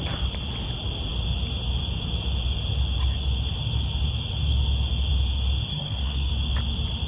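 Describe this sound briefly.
Steady chorus of night insects, a continuous high trill at two pitches, over a low rumble.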